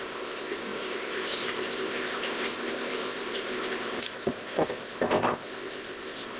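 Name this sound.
bees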